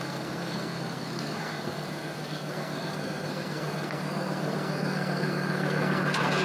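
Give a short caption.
Land Rover engine idling steadily while an electric Warn winch lowers a vehicle on its line.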